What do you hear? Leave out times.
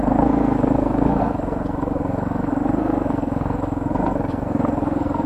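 Adventure motorcycle engine running under load as the bike climbs a rocky trail, with a steady engine note.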